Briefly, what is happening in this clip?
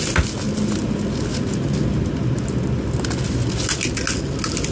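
Plastic wrap and tape crinkling and tearing as they are picked and cut off CD jewel cases with a small craft knife.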